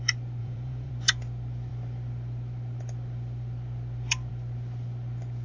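Computer mouse clicks: two sharp clicks a second apart, then a third about three seconds later, with a couple of fainter ticks between, over a faint steady low hum.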